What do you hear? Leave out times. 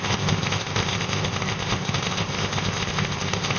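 Volkswagen-based air-cooled flat-four aircraft engine of a Thatcher CX4 running at idle with the propeller turning.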